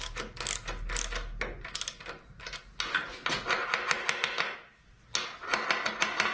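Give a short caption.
Hand assembly on a steel locomotive frame: metal parts and bolts clinking and knocking as horn guides are fitted, with stretches of a socket ratchet clicking rapidly as the bolts are run in and tightened.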